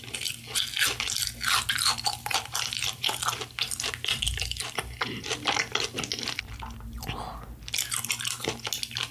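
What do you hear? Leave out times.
Crunching and chewing of a fried cheese ball's crisp crust, bite after bite, in clusters of crackling.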